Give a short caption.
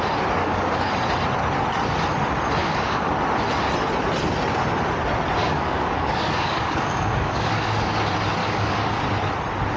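Steady loud noise of heavy road vehicles running, an even rush with no clear pitch that hardly changes throughout.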